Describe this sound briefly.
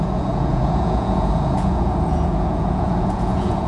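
Cabin sound of a 2016 Nova Bus LFS transit bus under way: a steady engine and drivetrain drone with road noise.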